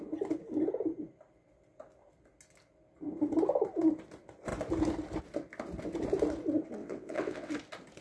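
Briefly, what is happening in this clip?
Feral rock pigeons cooing over and over in low, rounded calls.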